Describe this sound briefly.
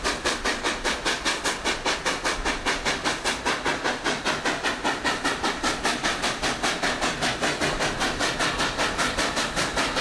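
Canadian National Mikado (2-8-2) steam locomotive No. 3254 working hard as it passes, its exhaust chuffing in a quick, even beat.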